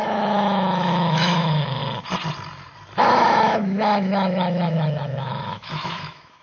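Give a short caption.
Small long-haired dog growling in about eight long growls, each sliding down in pitch, with short breaks between them: an angry warning growl as a hand holds its muzzle.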